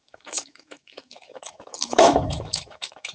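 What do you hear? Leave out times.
Close-miked chewing and wet mouth sounds of a person eating rice, curry and chicken by hand.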